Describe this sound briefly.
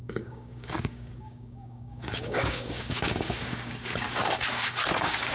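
A glossy picture-book page being turned by hand close to the microphone.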